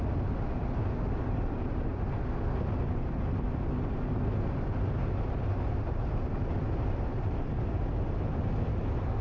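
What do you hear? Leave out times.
Mazda MX-5 heard from inside the cabin on track.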